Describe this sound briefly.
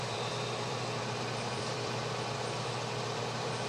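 DEL SRC overcapper and its cap elevator loader running.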